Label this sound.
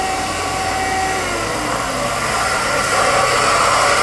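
vehicle engine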